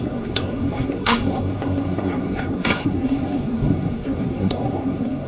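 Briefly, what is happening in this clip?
Scattered metallic clicks, taps and scrapes of a screwdriver and a small screw against a scooter's steel body as a ground wire is screwed down, over a steady low hum.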